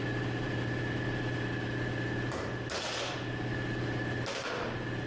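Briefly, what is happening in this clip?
Ball-peen hammer striking a steel punch set on the riveted piston of a Mercedes 722.3 K2 clutch drum, driving the piston out.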